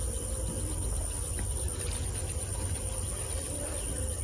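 Steady high-pitched insect drone, like crickets, running without a break, over a low rumble.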